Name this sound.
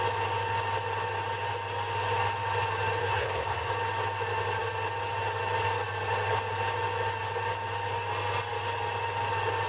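lathe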